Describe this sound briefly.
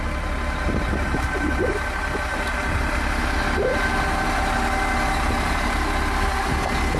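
Diesel engines of heavy earthmoving machines (wheel loaders and a crawler bulldozer) running steadily.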